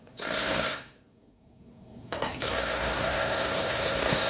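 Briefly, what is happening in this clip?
Cordless impact wrench with a 24 mm socket hammering on the rear axle nut, tightening it in bursts.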